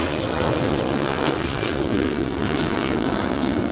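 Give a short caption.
Airbus A320-214's two CFM56-5B turbofan engines at takeoff thrust as the jet lifts off and climbs away.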